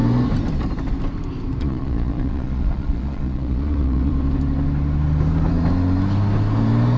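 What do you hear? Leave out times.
Nissan Cefiro A31's engine and loud exhaust heard from inside the cabin as the car turns and pulls away.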